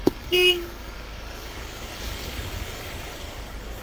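A single short vehicle horn toot, one steady note about half a second in, just after a couple of sharp knocks. After that comes a steady background noise.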